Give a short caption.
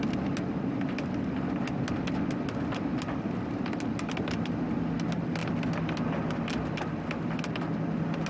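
A vehicle's steady engine and road noise as it rolls over a road strewn with hailstones and hail-stripped leaves, with frequent sharp, irregular clicks and cracks of ice throughout.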